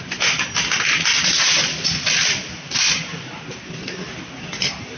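A quick run of sharp clicks and rattling, densest between about half a second and two and a half seconds in, then single clicks near three and five seconds in.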